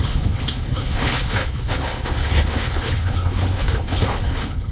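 Plastic cooking bag rustling and crinkling irregularly as it is handled and its contents mixed inside a slow cooker.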